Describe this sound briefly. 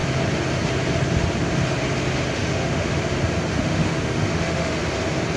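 Train running slowly, heard from on board.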